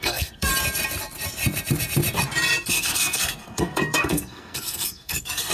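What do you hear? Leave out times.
Twisted-wire steel brush scrubbing the steel blade of a 1945 US military folding spade clean, in rapid, irregular scraping strokes with a few sharper knocks.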